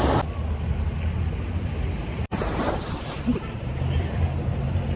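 Outdoor wind rumbling on the microphone, a steady low buffeting with a faint hiss over it. The sound drops out for an instant about two and a half seconds in.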